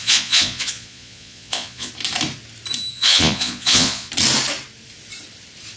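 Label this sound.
cordless drill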